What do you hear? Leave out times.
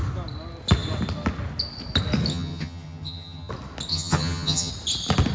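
Basketball game on a hardwood gym floor: the ball bouncing in repeated sharp thuds, sneakers squeaking in short high chirps, and players calling out, all echoing in the large hall.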